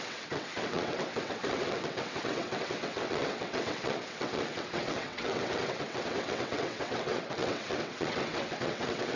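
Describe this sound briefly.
A loud, unbroken barrage of fireworks and firecrackers: rapid cracks and bangs packed so close they run together with no pause.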